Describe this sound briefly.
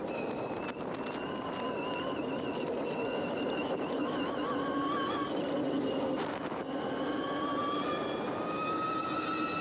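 Electric ATV with a 72 V battery and a QS5000 motor, running under way with a wavering electric-motor whine over a steady rush of wind and tyre noise.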